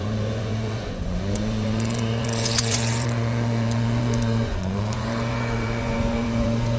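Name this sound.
engine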